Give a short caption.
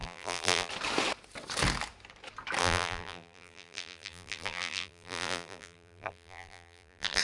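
Shopping being handled on a kitchen counter: packaging rustling and crinkling in irregular bursts, with scattered light knocks.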